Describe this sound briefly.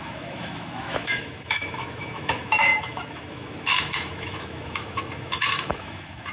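Light metallic clinks and knocks of an aluminium grinding-chamber housing being handled and fitted onto the electric motor of a mini flour mill. There are several separate taps.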